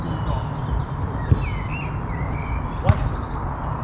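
Two sharp thuds of a football being kicked, about a second and a half apart, the first the louder, over steady outdoor background noise.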